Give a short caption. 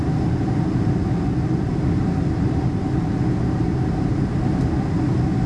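Steady cabin noise inside a Boeing 747-400 in flight: the even drone of its four turbofan engines and the rush of air past the fuselage, heavy and low, with a faint steady whine.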